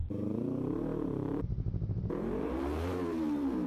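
Kawasaki Ninja 300's parallel-twin engine revved twice: a short rev that rises and falls about a second in, then a longer, higher rev that peaks about three seconds in and falls away.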